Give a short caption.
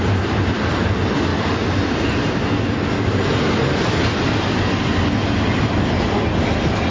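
Freight train rolling past.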